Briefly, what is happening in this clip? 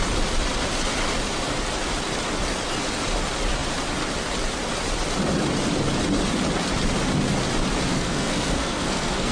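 Heavy rain pouring steadily, with thunder rolling low several times.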